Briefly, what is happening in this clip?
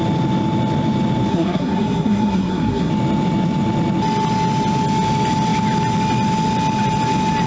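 Steady jet airliner cabin noise heard from a window seat over the wing, a deep rushing hum with a constant high whine.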